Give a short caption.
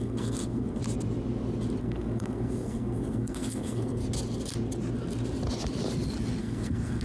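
Paper craft pieces being handled and pressed down: scattered light taps and clicks with brief rustles of paper, over a faint steady low hum.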